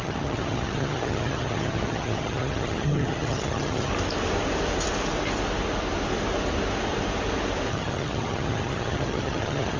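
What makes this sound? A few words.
cup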